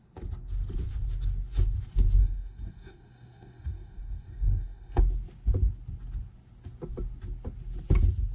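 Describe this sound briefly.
Plastic handle and case of a Dewalt cordless chainsaw being worked together and pried over an edge with a screwdriver: scraping, clicks and knocks of hard plastic, with dull knocks on a wooden workbench.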